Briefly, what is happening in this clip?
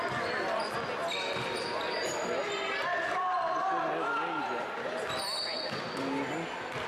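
Basketball game in play on a hardwood gym court: a basketball bouncing and sneakers squeaking in short, high chirps, over a steady murmur of voices and shouts from players and spectators, echoing in the large gym.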